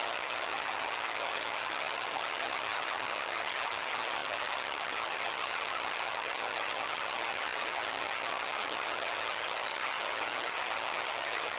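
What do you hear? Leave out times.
Small, shallow stream flowing over stones: a steady, even rush of running water.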